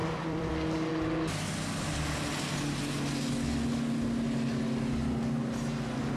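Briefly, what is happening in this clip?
Historic racing cars' engines running hard as the cars pass one after another on a wet circuit, loud and steady throughout.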